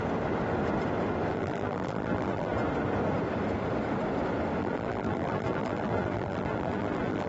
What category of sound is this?
Sound effects > Other mechanisms, engines, machines